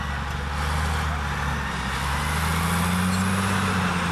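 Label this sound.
bulldozer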